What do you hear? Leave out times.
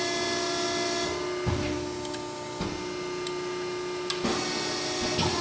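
Wysong hydraulic press brake running.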